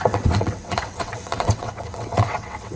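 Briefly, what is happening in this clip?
Wooden rolling pin crushing toasted whole spices (cinnamon, cardamom, cloves, black pepper) on a granite countertop, to grind them to a powder: a quick, irregular run of cracks and crunches.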